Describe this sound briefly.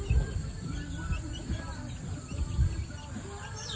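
Chickens foraging in loose earth: many short high chirps throughout, with a few soft low thuds.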